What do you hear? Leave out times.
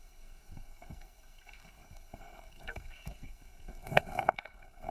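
Underwater sound of a shallow cobble creek heard through a submerged camera: irregular clicks and knocks over a low rush of flowing water.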